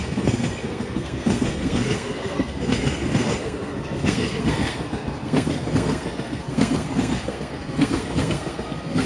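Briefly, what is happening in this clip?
Train wheels clicking over rail joints on the JR Utsunomiya Line, in a dense run of clicks.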